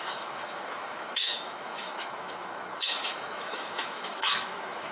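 A squirrel feeding at a small food dish, making sharp clinks and clicks against it: three louder clinks about a second and a half apart, with fainter clicks between, over a faint steady hiss.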